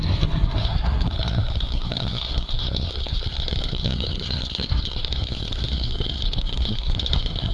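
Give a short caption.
Wind noise rumbling over a tape-covered camera microphone on a moving maxi-scooter, with a strange clicking from the tape throughout.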